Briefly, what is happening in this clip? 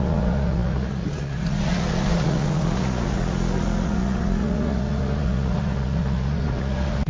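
Polaris RZR XP 4 1000 side-by-side's engine heard from inside the cab, its revs rising and falling over and over as it pushes along a deep snow and slush trail, with a steady rush of tyre and slush noise underneath.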